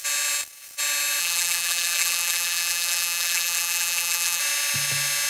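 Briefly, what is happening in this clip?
MIG welder welding steel floor panel in bursts.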